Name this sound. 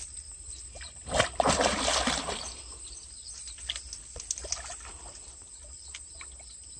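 splashing water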